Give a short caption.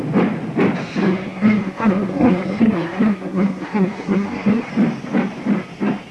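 Steam locomotive working a train away.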